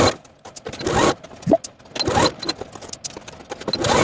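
Electric sewing machine stitching a sleeve band in the ditch of its seam, running in several short stop-start bursts.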